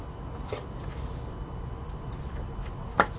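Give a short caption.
Trading cards being handled and slid against one another in the hands: faint rustling with a few light clicks.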